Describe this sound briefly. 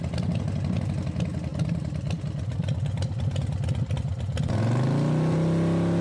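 Motorcycle engine running with a rough, crackling note.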